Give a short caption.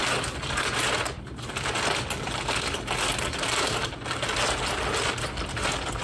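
Clear plastic packaging crinkling and rustling as it is handled and pulled out of a cardboard box. The rustles come in uneven bursts.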